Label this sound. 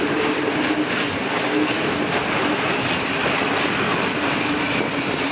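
freight train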